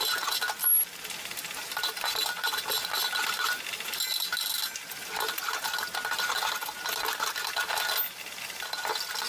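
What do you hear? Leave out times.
Sheet metal rattling, scraping and clinking as it is handled and fed through a slip roll to curl it into a cylinder. Many irregular sharp clicks run over a steady hiss.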